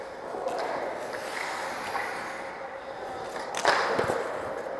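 Ice hockey skate blades scraping and carving across the ice, with a sudden, louder scrape just before four seconds in.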